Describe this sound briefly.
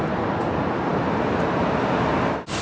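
Steady noise of busy road traffic.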